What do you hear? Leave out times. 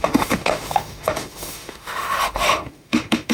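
Hands handling snacks and a cardboard pack of plastic pudding cups.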